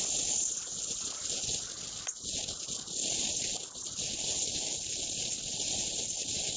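Steady, loud hiss of recording noise with no other sound. A single sharp click comes about two seconds in.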